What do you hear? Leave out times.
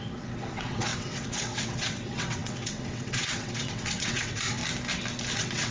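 Plastic speedcube being turned by hand.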